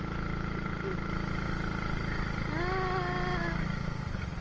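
Motorcycle engine running steadily with wind rumble while riding along a road. A short held pitched call, about a second long, comes in about three seconds in.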